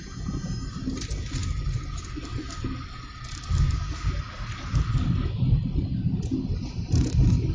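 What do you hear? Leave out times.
Low rumble of a car's road and engine noise heard from inside the cabin while driving in traffic, swelling and easing several times.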